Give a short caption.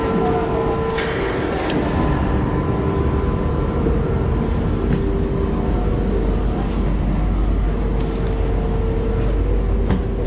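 Renfe Class 450 double-deck electric commuter train standing at the platform: its onboard equipment hums steadily.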